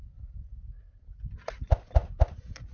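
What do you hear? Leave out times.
Metal shovel digging into rocky soil: scattered clinks and knocks of the blade striking and scraping stones.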